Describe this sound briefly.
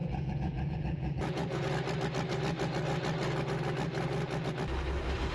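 Pro stock pulling tractor's diesel engine running at low speed. The sound changes abruptly several times as the footage cuts between camera positions.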